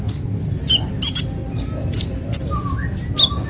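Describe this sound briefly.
Male Van Hasselt's sunbird (kolibri ninja) singing: a quick, uneven string of high, sharp chirps and short twittering sweeps, over a steady low background hum.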